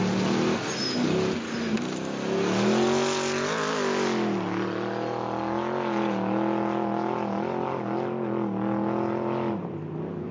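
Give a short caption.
Twin-turbo off-road race truck engine running hard, revving and accelerating, its pitch climbing and falling again and again.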